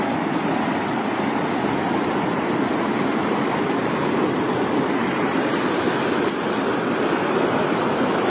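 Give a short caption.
The Swat River rushing past in fast, turbulent whitewater: a loud, steady, unbroken wash of water noise.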